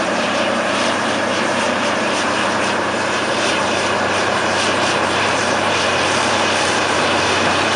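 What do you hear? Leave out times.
Caterpillar D8T crawler bulldozer's six-cylinder C15 diesel engine working under load as the dozer pushes soil with its blade.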